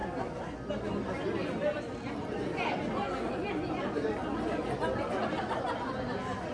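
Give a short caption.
Many people talking at once: steady, overlapping chatter of a gathered group of guests.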